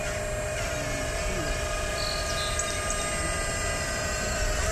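Radio-controlled scale model crawler excavator running, a steady electric whine from its drive while the upper body swings round.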